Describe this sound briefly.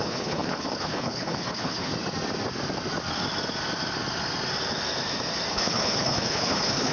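Caterpillar 3412 twin-turbo V12 diesel engine running steadily, with a constant high whine over the engine noise.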